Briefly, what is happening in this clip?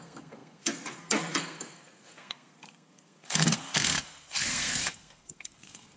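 DeWalt 20V MAX cordless drill boring a quarter-inch hole through a steel flat-stock plate.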